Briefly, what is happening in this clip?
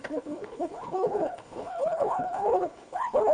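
Two-week-old German Shepherd puppies whimpering and squealing while they nurse: many short, high, rising-and-falling calls overlapping almost without pause.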